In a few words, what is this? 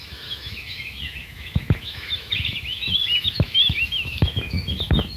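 birds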